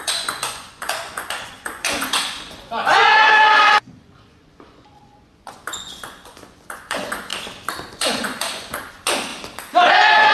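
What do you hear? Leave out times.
Table tennis rallies.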